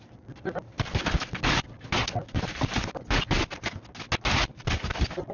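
Plaster and wood lath being knocked and torn out of a wall to open it up: a fast, irregular run of sharp cracks and knocks with crumbling debris, stopping abruptly near the end.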